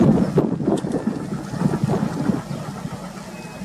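Passenger train running away into the distance, its wheels rumbling and knocking on the rails in uneven bursts that fade as it goes, with wind on the microphone.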